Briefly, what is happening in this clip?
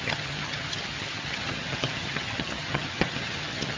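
Steady rain falling, a constant hiss with many separate drops ticking sharply close by.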